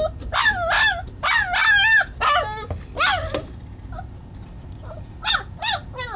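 Puppy whining and crying in high cries that waver in pitch, several in quick succession, then a pause of about two seconds before a few more near the end: crying to be let inside.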